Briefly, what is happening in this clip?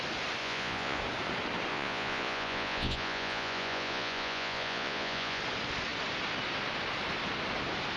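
Ocean surf washing onto a sandy beach, heard as a steady, even rush of noise.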